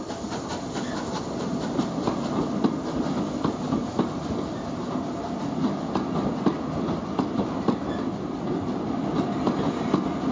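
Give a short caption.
Passenger coaches of a departing steam train rolling past at low speed, their wheels clicking steadily over the rail joints.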